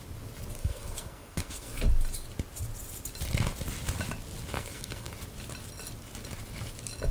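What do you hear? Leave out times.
Hands crushing and crumbling chunks of gym chalk over a bowl of loose powder: a steady run of irregular soft, crunchy crackles and powdery rubbing, with a few louder, dull thumps where lumps are squeezed and pressed down.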